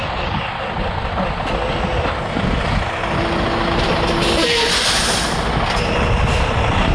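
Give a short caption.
Wind buffeting the microphone over a low rumble.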